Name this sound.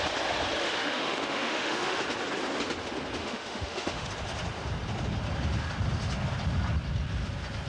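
train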